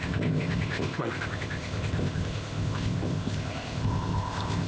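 Siberian husky panting rhythmically over the steady low hum of the car in motion.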